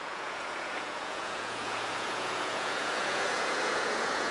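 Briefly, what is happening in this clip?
Small city bus driving past close by.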